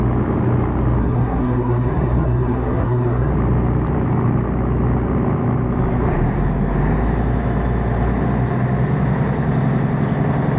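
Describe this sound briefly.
Ferry engines running under way, a loud steady low drone and hum mixed with the rush of churning water from the propeller wake.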